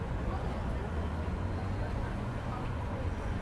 Arc de Triomphe, Paris
Traffic, car horns, people
Paris, France, 24 July 2010